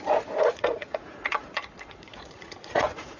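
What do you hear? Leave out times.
Spatula scraping inside a small stainless steel pot and clinking against its rim while a baked loaf is lifted out and turned.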